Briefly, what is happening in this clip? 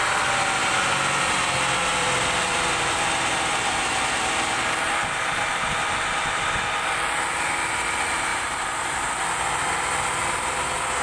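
Land Rover L405 Range Rover engine idling steadily, heard at the open engine bay, with a faint whine that slowly rises and falls in pitch.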